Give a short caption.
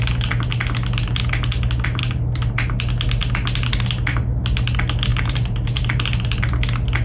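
Foamless 65% mechanical keyboard with HMX x Retros80 KD200 linear switches, ABS Cherry-profile keycaps and a carbon-fibre plate, typed on fast in a dense run of clacky keystrokes over a low steady hum.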